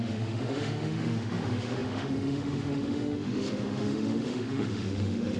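Racing truck's diesel engine running hard, its pitch sinking, climbing and sinking again as engine speed changes.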